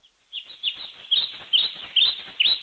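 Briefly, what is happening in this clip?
Songbirds singing.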